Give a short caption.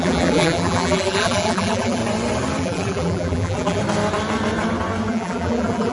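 A pack of stock cars racing, with several engines revving at once. Their pitches keep rising and falling, overlapping, as the cars accelerate and back off around the track.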